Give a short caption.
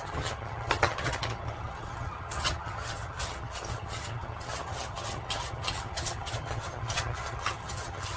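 A paintbrush scratching and dabbing thinned spar varnish onto a carved wood surface, a run of faint, irregular scratchy ticks over a steady low rumble.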